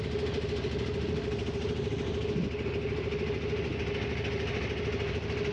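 Engine of a wooden river boat running steadily under way: an even, fast pulsing with a steady mid-pitched hum.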